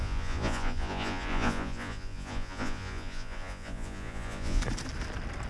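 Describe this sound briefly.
Mountain bike riding a dirt trail: tyres crunching over dirt, gravel and leaf litter, with scattered clicks and rattles over bumps, and a steady low rumble of wind buffeting the helmet-mounted microphone.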